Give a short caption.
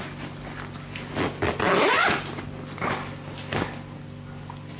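Zippers on a canvas tote bag being pulled open and shut, in a series of separate rasping zips with the fabric rustling as the bag is handled.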